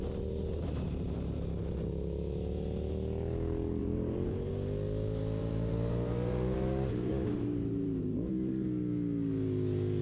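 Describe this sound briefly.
KTM 990 Super Duke's V-twin engine under hard riding.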